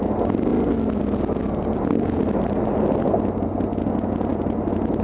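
Adventure motorcycle engine running steadily at low speed along a loose gravel track, with scattered ticks from stones under the tyres.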